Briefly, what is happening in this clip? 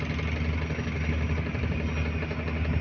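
Inboard diesel engine of a wooden fishing boat running steadily at low speed, a low, even throb that does not change.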